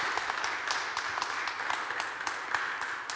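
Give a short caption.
Congregation applauding, many hands clapping together.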